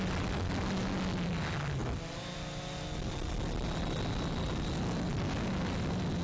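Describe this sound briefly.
Quadcopter motors and propellers (Quanum Nova Pro / Cheerson CX-20) heard from the camera on board the drone: a loud, steady buzz with a thin high whine, its pitch wavering as the throttle changes, mixed with wind rush.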